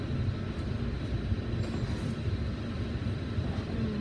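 Volvo B9TL double-decker bus's six-cylinder diesel engine pulling slowly away from a stop. It is heard from inside the upper deck as a steady low rumble, with a faint steady high tone over it.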